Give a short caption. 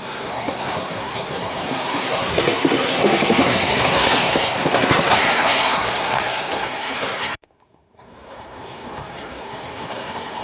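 Model train running on the layout's track: a motor's whine with the rattle of wheels over the rails, growing louder as it nears.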